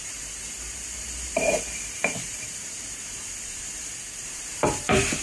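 Metal spoon knocking and scraping against a food processor bowl and glass jar while thick peanut butter is scooped out: a few soft knocks a second and a half to two seconds in, then a louder cluster of knocks near the end.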